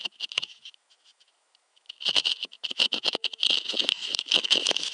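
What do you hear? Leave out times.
Rapid, irregular scratching and rustling close to the microphone, in two busy spells with a lull between.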